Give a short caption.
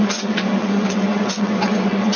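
MIG welder arc sizzling and crackling steadily over a constant buzz.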